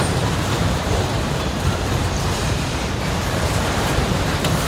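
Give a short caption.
A long CSX freight train of loaded autorack cars rolling past, with a steady noise of steel wheels on rail.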